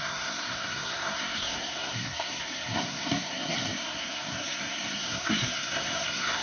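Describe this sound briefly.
Bathroom sink tap running in a steady hiss, with irregular soft splashes and knocks as a face is washed under it.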